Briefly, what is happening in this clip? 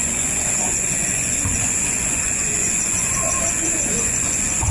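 Steady high-pitched chorus of night insects.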